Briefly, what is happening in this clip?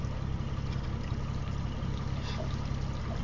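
Honda outboard motor running steadily at trolling speed, an even low hum, with water washing along the boat's hull.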